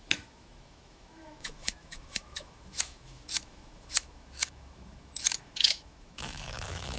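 Scissors snipping paper in an irregular string of short, sharp cuts, then about a second of scratchy rustling.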